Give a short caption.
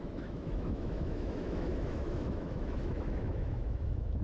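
Steady wind buffeting the microphone over the rush of surf breaking on the reef rocks.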